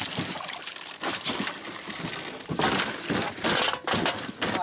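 An alligator gar hauled over the side of a boat, splashing and thrashing, with repeated knocks and thumps against the hull. The splashing and knocking are heaviest a little past the middle. People's voices are mixed in.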